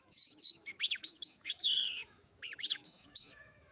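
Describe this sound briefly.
Caged lark singing.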